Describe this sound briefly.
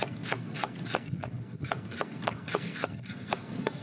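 Kitchen knife chopping a green onion on a wooden cutting board.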